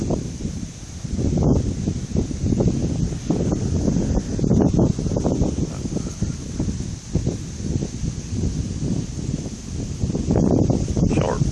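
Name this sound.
microphone noise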